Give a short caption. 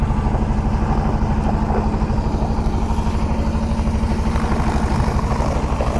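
Fishing boat's engine running steadily with a fast, even chugging.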